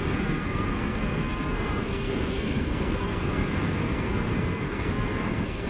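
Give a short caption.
Sportbike engine holding a steady high-speed cruise at around 130 mph, its note drifting only slightly in pitch, under a heavy, constant rush of wind noise.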